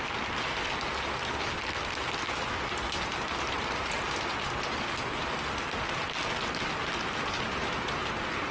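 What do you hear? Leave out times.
Steady rain: an even hiss of rain falling on a surface, with a few sharper drop ticks scattered through it.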